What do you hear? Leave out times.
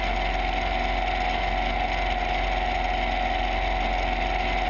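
Supercharged V8 of a pulling tractor running at low revs.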